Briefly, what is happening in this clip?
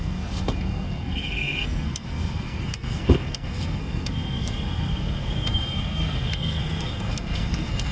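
Steady road-traffic rumble.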